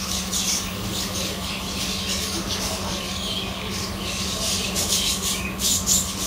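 Small birds chirping and squeaking in quick, irregular high-pitched calls, busiest about two-thirds of the way through, over a faint steady hum.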